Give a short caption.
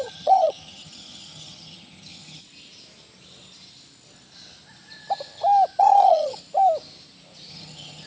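Spotted dove cooing: seven phrases, each of three or four low notes.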